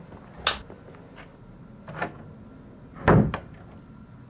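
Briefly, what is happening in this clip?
A door being handled in a small room, with someone moving close by: a few sharp knocks and thuds.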